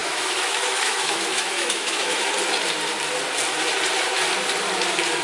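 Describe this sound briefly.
Several small electric RC racing boats running together: a steady whine of several wavering pitches from their motors over a constant hiss.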